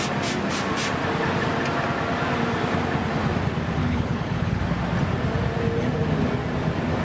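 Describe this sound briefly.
Busy street-market ambience: steady background chatter of voices and road traffic, with two short runs of quick clicks.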